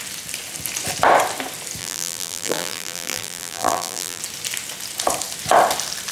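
Beef short ribs sizzling steadily in an electric skillet, with five irregular knocks, the loudest about a second in, most likely a knife striking a cutting board while vegetables are diced.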